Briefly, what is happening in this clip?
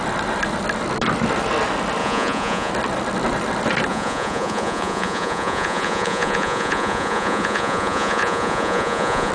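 Scattered light clicks and knocks from handling an antique wooden-cased mantel clock.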